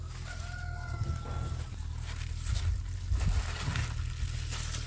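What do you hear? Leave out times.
Crackling and rustling of bunched leafy greens being sorted and tied on a woven plastic sack.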